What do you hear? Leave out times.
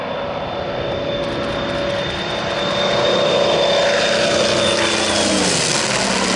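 Douglas AD-5W Skyraider's Wright R-3350 eighteen-cylinder radial engine and propeller at power on a pass, growing louder.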